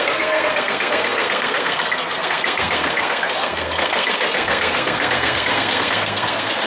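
Tractor engine running with an even, rapid clatter as it passes close by, with crowd voices underneath.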